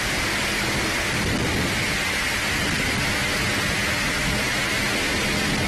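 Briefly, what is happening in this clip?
Helicopter engine and rotor noise heard on board: loud and steady, a dense rushing noise with a constant hum under it.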